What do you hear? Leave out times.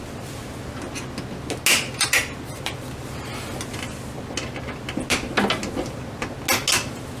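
Irregular sharp clicks and taps of hands handling plastic and metal parts inside an opened LCD TV during reassembly, about a dozen in all.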